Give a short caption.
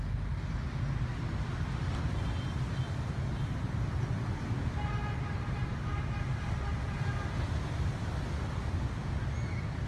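Steady low rumble of road traffic.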